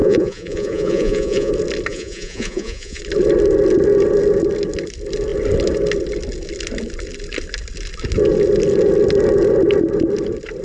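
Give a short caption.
Muffled underwater sound of a snorkeler breathing through a snorkel, heard through a waterproof camera housing.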